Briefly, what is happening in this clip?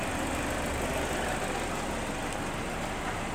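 2007 Chevy HHR's 2.2-litre Ecotec four-cylinder engine idling steadily.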